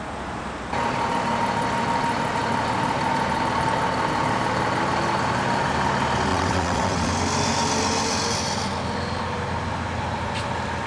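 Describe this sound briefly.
A fire engine's diesel engine idling at an emergency scene.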